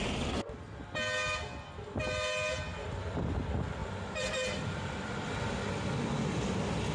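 Train horn sounding three times, over a steady low rumble: two blasts of about half a second, then a shorter one about four seconds in.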